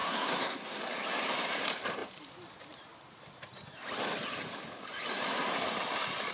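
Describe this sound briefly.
FTX Carnage brushless four-wheel-drive electric RC truck driving hard on loose dirt and gravel: the motor and drivetrain whine together with grit spraying from the tyres, surging with each burst of throttle and dropping away between them, several times over.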